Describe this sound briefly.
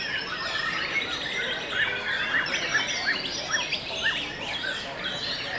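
Many caged white-rumped shamas (murai batu) singing at once: a dense, continuous tangle of fast chirps, whistles and squawks overlapping without a break.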